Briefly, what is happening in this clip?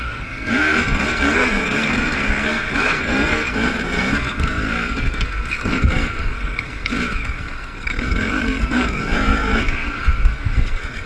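Dirt bike engine revving up and down through rough off-road riding, with knocks and clatter from the bike.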